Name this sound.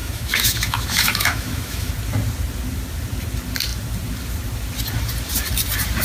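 electrode pad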